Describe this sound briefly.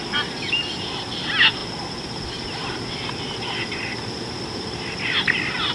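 Wild birds calling.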